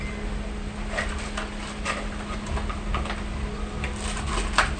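Scattered light clicks and taps of packaging being handled on a table: a cardboard box, papers and plastic wrapping. A low steady hum runs underneath.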